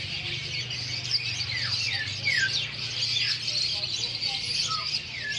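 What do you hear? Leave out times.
Many caged birds chirping and squawking at once: a dense, steady high twittering with quick downward-sliding calls standing out above it.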